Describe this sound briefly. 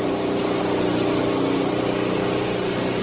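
Small gasoline engine of a Frontier portable band sawmill running at working speed while the bandsaw blade cuts a board off a large red oak log.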